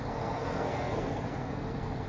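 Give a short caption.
KTM 990 Super Duke's V-twin idling steadily while stopped.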